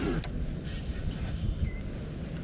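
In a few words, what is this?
wind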